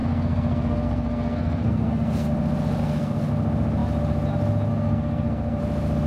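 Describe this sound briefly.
A boat's engine running steadily under way at sea.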